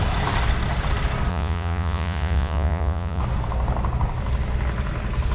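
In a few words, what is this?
engine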